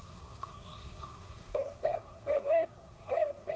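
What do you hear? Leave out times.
An owl hooting in two rhythmic series of about seven hoots each, the last note of each series sliding down in pitch. Behind it runs a steady, regularly pulsing call.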